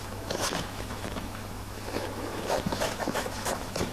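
Laces being loosened and pulled through the hooks of a felt-and-leather boot: faint scattered rustles and small clicks.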